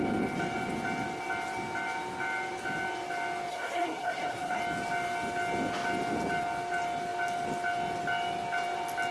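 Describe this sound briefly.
JR 211 series electric train standing at the platform, its onboard equipment giving a steady hum of several high tones.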